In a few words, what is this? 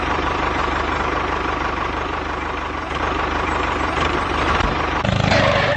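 birds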